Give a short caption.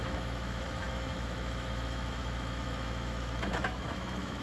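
2007 Volvo BL70B backhoe loader's diesel engine running as the backhoe arm is worked, with a steady whine that wavers over the engine note.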